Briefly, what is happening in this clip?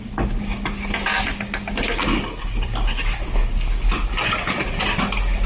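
A satellite receiver's circuit board being handled and lifted out of its sheet-metal case: irregular light clicks, taps and scrapes of the board and its cables against the metal, over a steady low hum.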